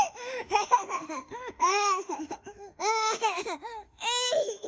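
A toddler laughing and squealing in several high-pitched bursts.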